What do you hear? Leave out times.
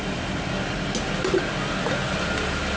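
A few light clicks and knocks of plastic and glass as an inverted AeroPress is handled and flipped onto a glass server.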